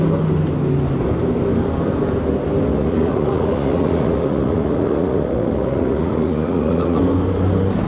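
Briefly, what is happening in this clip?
Motorcycle engines.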